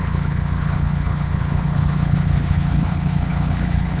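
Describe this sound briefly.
Engine of a tracked stump grinder running steadily under load while its cutting wheel grinds a pine stump into chips.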